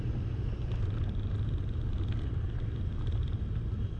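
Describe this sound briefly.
Wind buffeting the microphone and mountain bike tyres rolling over a dirt trail: a steady low rumble.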